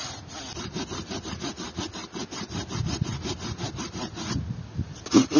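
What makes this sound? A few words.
hand saw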